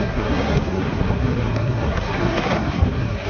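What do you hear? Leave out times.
Wind buffeting an outdoor microphone: a steady low rush of noise with no pitch, rising and falling slightly.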